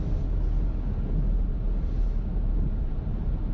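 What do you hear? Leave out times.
Car cabin noise while driving on a wet road: a steady low rumble of engine and tyres.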